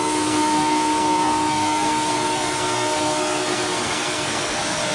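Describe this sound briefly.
CompAir L37 oil-flooded rotary screw air compressor running steadily off load on its run-on timer, after reaching about 7.9 bar. It makes a loud, even rush of air over a constant hum.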